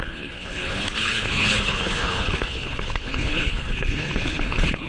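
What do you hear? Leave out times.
Dirt bike engine revving up and dropping off again and again as it is raced, its pitch climbing and falling with each throttle opening and shift, with a few sharp knocks among it.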